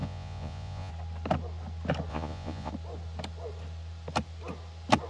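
Hard plastic clicks and knocks, about six spread over several seconds, as a battery pack is pushed into the battery compartment of a Stihl 235 cordless lawn mower, over a steady low hum.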